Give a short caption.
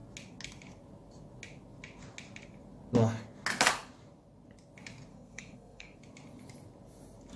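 Small plastic clicks and taps from the parts of a Weijiang W8606 Thunder Leader (Optimus Prime) transforming figure being handled and folded.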